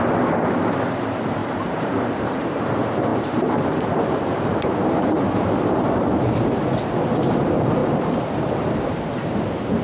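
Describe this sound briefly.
Heavy rain falling with a steady hiss.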